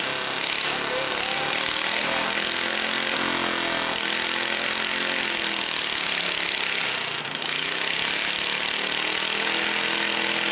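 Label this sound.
tractor engine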